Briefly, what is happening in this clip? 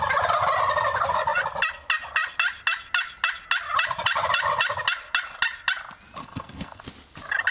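Wild turkey toms gobbling close by.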